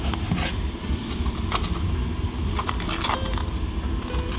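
Chef's knife cutting through a green bell pepper and knocking on a wooden cutting board: an irregular string of crisp clicks and knocks, the sharpest near the end, over a low steady hum.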